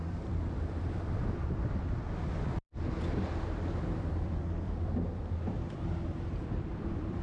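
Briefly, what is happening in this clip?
Boat underway at speed: a steady engine drone under wind buffeting the microphone and water rushing along the hull.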